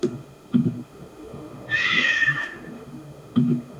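A faint, short, high-pitched cry about two seconds in, slightly falling in pitch, among a few soft clicks.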